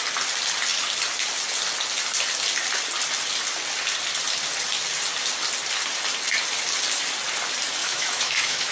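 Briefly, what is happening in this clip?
Steady rain falling, an even hiss with scattered individual drops ticking close by.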